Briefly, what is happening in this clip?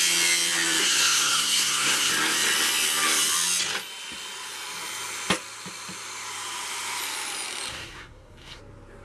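Makita angle grinder grinding into steel square tubing in three long passes with short breaks.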